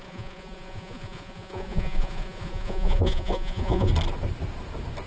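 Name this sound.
kayak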